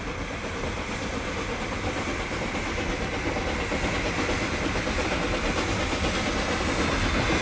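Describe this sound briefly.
A railroad train running.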